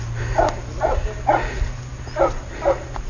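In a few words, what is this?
breathing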